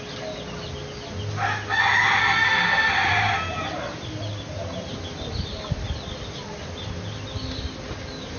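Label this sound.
rooster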